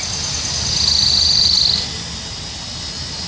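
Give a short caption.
Mould King Super S toy quadcopter's motors whining in flight.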